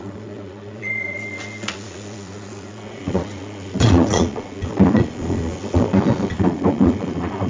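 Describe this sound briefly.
Samsung front-loading washing machine tumbling its drum, the loose plastic detergent drawer inside knocking and clattering irregularly against the drum over a steady motor hum.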